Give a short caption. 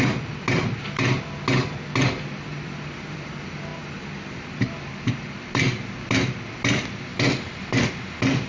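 Hammer blows on a steel tube driver, tapping an oil seal down into a Komatsu SAA6D140E-5 water pump housing.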